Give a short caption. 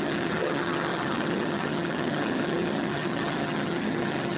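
Citizen A20VII CNC Swiss-type lathe running under power: a steady mechanical drone of motors and pumps with a few constant tones, one low and one high and thin.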